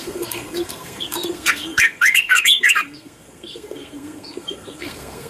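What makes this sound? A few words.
bulbul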